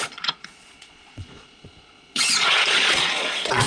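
Plastic clicks as a die-cast Hot Wheels car is set in the start gate of an orange plastic drag track. About two seconds later the car runs down the track with a loud rushing rattle for about a second and a half, which ends in a sharp knock.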